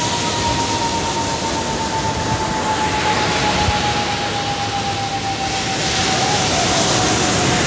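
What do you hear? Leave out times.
Ocean surf breaking and washing up the beach, a steady rushing noise that swells and eases as each wave comes in. A faint steady tone slowly falls in pitch across most of the clip.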